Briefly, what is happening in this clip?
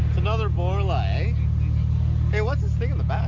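Plymouth Prowler's 3.5-litre V6 idling steadily through its exhaust, a low, even engine note.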